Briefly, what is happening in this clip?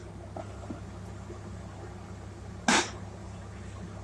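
Sharp knocks of kitchen work.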